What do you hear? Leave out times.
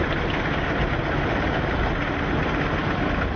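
Heavy scrapyard machinery running steadily: the diesel engine of a material handler working an orange-peel grapple.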